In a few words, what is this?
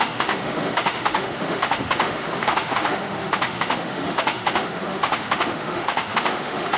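train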